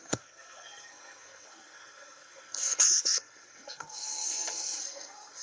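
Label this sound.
handling noise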